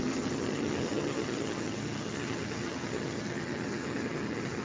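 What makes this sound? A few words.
wood chipper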